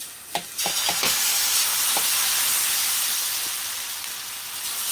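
Thin semolina and rice-flour dosa batter sizzling as it is poured in a spiral onto a hot nonstick tawa. The steady hiss starts a fraction of a second in, with a few light clicks near the start. The instant sizzle shows the tawa is hot enough for the batter to set into a lacy, holed dosa.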